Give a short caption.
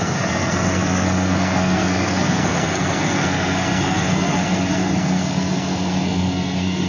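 Kubota combine harvester's diesel engine running steadily as it cuts ripe rice, a constant low drone.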